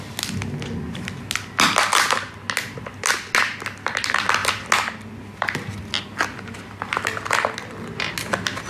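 Kinder Joy egg being opened by hand: foil wrapper and plastic shell crinkling and clicking as the two halves are pulled apart and the foil seal is peeled off the toy capsule. The crinkles and clicks come in clusters, thickest from about one and a half to four and a half seconds in.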